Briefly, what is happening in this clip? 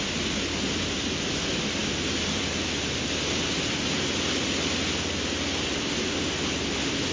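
A Sea Ray Sundancer cruiser running at speed: the steady drone of its MerCruiser 7.4 inboard engine under the loud rushing and churning of the wake water at the stern.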